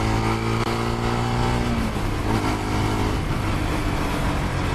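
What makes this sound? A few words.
motorcycle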